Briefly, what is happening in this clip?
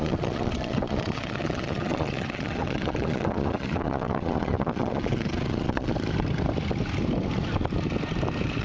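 Several racing lawn mowers' small engines running steadily as they race laps around the track.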